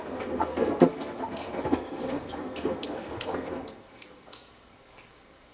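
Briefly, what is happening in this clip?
Samsung Eco Bubble front-loading washing machine mid-wash: the drum turning.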